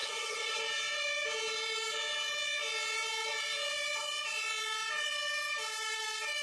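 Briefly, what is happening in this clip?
Vehicle engine and tyre noise rises and fades.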